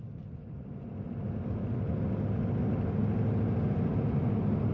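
Vehicle driving on a road, heard from inside: a steady low engine and road rumble that fades in over the first two seconds.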